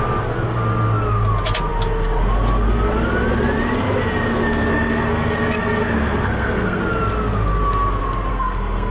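Cat 966G wheel loader's six-cylinder diesel and hydraulics heard from inside the cab: the engine's whine rises in pitch as it revs to lift the bucket, holds, then falls back over several seconds, over a steady deep rumble. A pair of sharp clicks about one and a half seconds in.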